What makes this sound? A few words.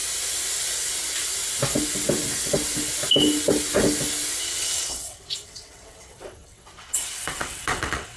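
boiling pot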